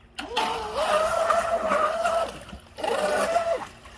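Brushless electric motor (XT2440) of a Pro Boat Miss Geico 17 RC catamaran whining under throttle, with the hiss of water spray: a run of about two seconds whose pitch rises briefly and then holds steady, then a shorter burst about three seconds in.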